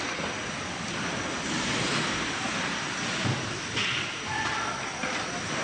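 Ice hockey game noise heard from rinkside: a steady wash of skates on the ice and spectators, with faint shouting voices and a few short stick or puck clacks.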